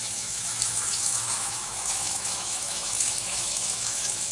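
Jalebi batter frying in hot oil and ghee in a wide pan: a steady sizzling hiss from the oil bubbling around the piped batter spirals.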